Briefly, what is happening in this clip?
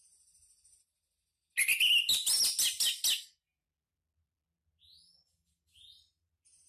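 Orange-headed thrush singing loud, quick, varied phrases in three bursts.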